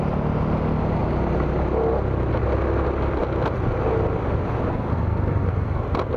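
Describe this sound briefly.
Motor scooter engine running while riding, with heavy wind noise on the microphone.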